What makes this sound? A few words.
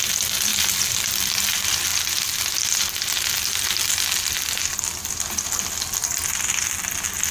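frying food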